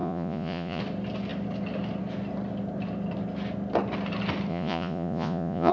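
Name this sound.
martial arts shout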